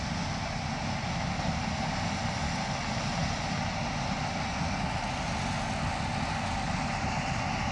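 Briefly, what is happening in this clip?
Claas Lexion 760 Terra Trac combine harvester running under load while harvesting corn: a steady, dense mechanical rush of engine and threshing that grows slightly louder as the machine comes closer.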